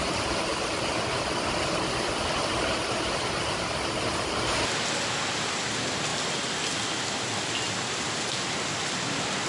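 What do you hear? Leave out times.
Heavy rain pouring in strong wind: a steady, loud rush of rain.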